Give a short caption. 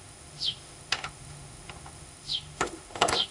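Ratchet of a click-type torque wrench clicking in quick runs as an engine mounting bolt is tightened toward its 48 N·m setting.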